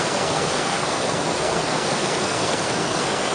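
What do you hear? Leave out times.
Waterfall heard from right at its lip: a steady, loud rush of water pouring over the rock into the plunge pool below.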